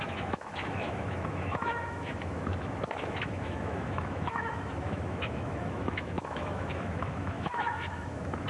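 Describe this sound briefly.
A long tennis rally.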